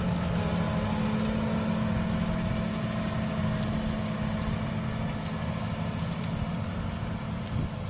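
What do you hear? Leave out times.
John Deere 8245R tractor's six-cylinder diesel engine running steadily under load as it pulls a Case IH chisel plow, a constant engine drone with the rumble of the working plow.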